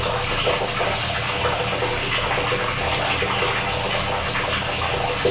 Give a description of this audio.
small microphoms in the well near old hydroelectric power station